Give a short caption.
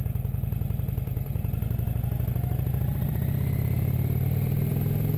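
Indian motorcycle's V-twin engine running on the road.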